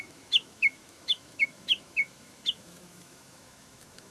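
A small songbird singing a run of short, clear notes that alternate high and low, about three a second, stopping about three seconds in.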